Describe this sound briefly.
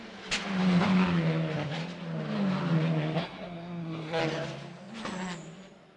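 Racing touring cars passing one after another at full throttle, their engines revving up and down through the gears. The passes swell and fade.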